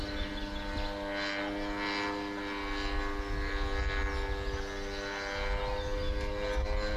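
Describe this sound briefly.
Gasoline engine and propeller of a giant-scale RC Piper J-3 Cub model flying overhead, a steady drone that swells and eases slightly in pitch.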